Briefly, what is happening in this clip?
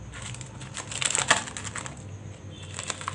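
Plastic Oreo biscuit wrappers crinkling and crackling as packets are handled and emptied.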